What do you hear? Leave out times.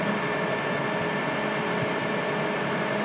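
Heavy work machinery running steadily.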